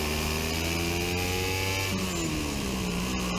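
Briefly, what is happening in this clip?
Biland SA250 four-stroke single-cylinder kart engine at racing speed, heard onboard: the revs climb steadily on each straight and drop off sharply into each corner, several times over.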